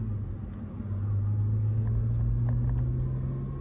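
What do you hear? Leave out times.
Porsche 986 Boxster's flat-six engine heard from inside the cabin while driving.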